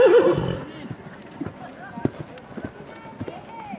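A horse whinnies once at the start, a loud quavering call lasting under a second. After it come soft hoofbeats of a horse moving on the arena's sand.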